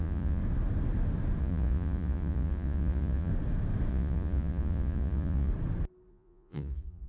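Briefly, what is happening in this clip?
Inside a Nissan Ariya 87 kWh 2WD electric SUV: loud, steady road, tyre and wind noise while running near its top speed of about 165 km/h on winter tyres.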